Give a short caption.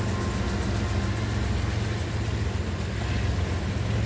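Freight train diesel locomotives (EMD SD70M-2, GE C40-8W and GE ES44DC) going by, engines running with a steady low drone.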